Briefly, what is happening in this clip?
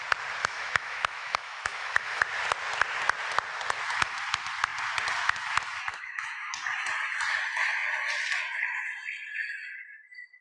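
Audience applauding.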